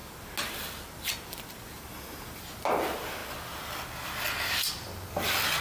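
Plastic filler spreader scraping body filler across a car roof panel: a few light clicks, then a longer scraping stroke about three seconds in and another near the end. The filler has begun to go cheesy as it starts to set.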